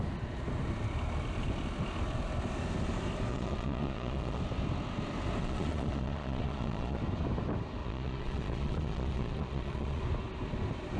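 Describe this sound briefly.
Wind buffeting the microphone on a Piaggio Beverly 300 scooter under way, with the engine and road noise running steadily underneath. Faint tones slide up and down in pitch now and then.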